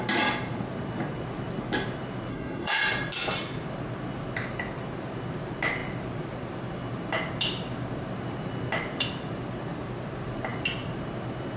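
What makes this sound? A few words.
spoon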